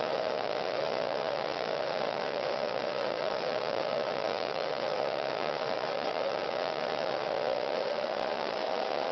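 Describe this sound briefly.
Froth flotation cells running, their motor-driven impellers agitating the slurry: a loud, steady machine drone with a constant whine whose pitch shifts slightly as the camera moves between cells.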